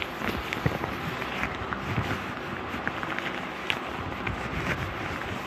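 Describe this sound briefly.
Gloved hands rubbing and brushing right against the microphone.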